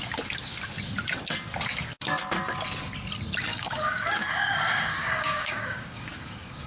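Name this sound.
rooster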